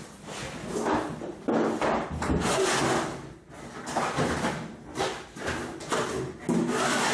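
Handling noise as a storage box is opened and shut and a sheet of paper is taken out: two sharp knocks about five seconds apart, each followed by rustling.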